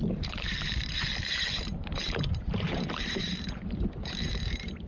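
A spinning reel whirring in three bursts of about a second each while a hooked fish is played on a bent rod, with a single sharp click a little past two seconds in. Steady wind and water noise runs underneath.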